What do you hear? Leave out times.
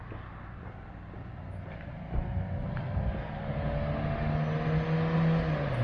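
A motor vehicle passes close by. Its engine note climbs slightly.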